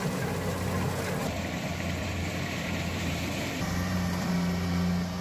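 A vehicle engine running steadily at an even, idle-like speed, a constant low hum that grows a little stronger about three and a half seconds in.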